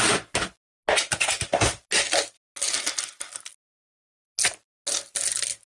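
A plastic mixing bowl being grabbed and slid across a countertop: a run of short scraping and rubbing noises with brief gaps, softer toward the end.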